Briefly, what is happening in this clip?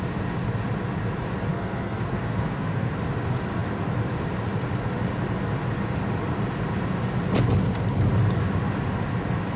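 Steady engine and road noise inside a moving car's cabin.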